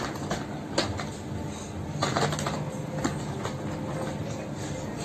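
Hard plastic toy cars and trucks being handled and pushed about, giving faint, irregular clicks and taps.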